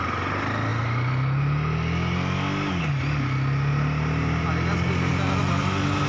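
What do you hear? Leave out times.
Mahindra Mojo 300's single-cylinder engine, heard from the rider's seat while riding.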